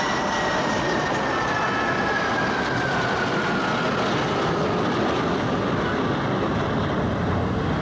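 Four Su-30MK2 fighter jets' AL-31F turbofan engines flying past in formation: loud, steady jet noise with a whine that slowly falls in pitch as the jets pass.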